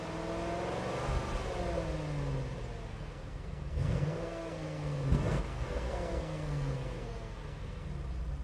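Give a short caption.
Exhaust note of a 2002 Ford Thunderbird's Jaguar-derived 3.9-litre DOHC V8 through its dual exhaust, heard at the tailpipes. The engine is idling and is blipped about a dozen times, each rev rising and falling back to idle.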